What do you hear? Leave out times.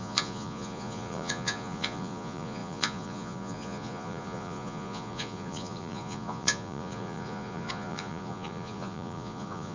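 A metal spoon scraping and clinking against a ceramic bowl as its contents are stirred and scooped into a pot.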